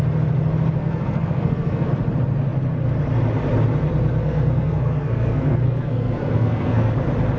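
Semi-truck diesel engine running steadily at low speed, heard from inside the cab as a low, even drone.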